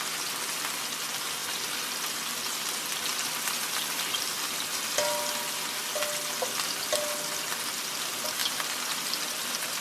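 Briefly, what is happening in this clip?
Meatballs frying in hot oil in a cast-iron skillet: a steady sizzle with constant small crackles.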